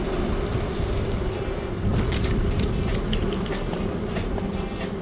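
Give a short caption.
Wind rushing over the microphone and tyre and drivetrain noise from a loaded touring bicycle rolling along a road.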